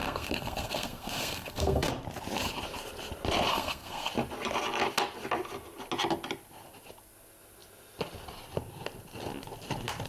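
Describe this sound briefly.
A cardboard delivery box being forced open by hand.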